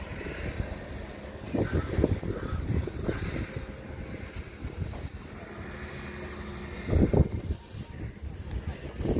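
Wind buffeting the microphone on an open rooftop, a low rumble that swells in gusts, loudest about one and a half seconds in and again about seven seconds in.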